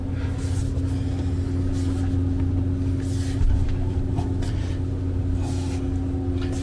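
Hands pressing and rubbing along the rim of a drop-in sink on a wooden countertop, bedding it into putty tape: a series of brief rubbing strokes over a steady low hum, with one thump about three seconds in.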